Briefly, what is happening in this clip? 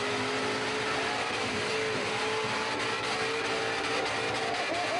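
Rock bouncer buggy's engine held at high revs as it climbs a steep rock face.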